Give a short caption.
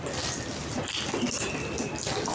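Soft, wet, irregular clicks and squishes of eating by hand: fingers kneading soft, starchy rice on a steel plate, with chewing.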